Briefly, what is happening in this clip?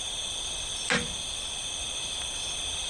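Night insects, crickets, chirring steadily in several high-pitched bands.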